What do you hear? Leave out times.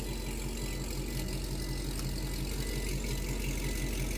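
A C7 Corvette's 6.2-litre V8 running at a steady cruise, a loud, even low drone.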